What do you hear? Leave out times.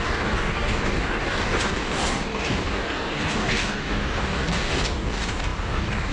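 Steady rush of wind on the microphone and tyre noise from a mountain bike rolling over a dirt singletrack, with frequent short knocks and rattles from the bike going over bumps.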